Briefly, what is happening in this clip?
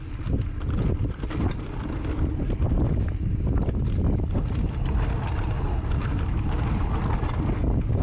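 Mountain bike riding fast down a dirt singletrack: tyres rolling over dirt and rocks, with constant rattling and clicking as the bike hits bumps, and wind rumbling on the microphone.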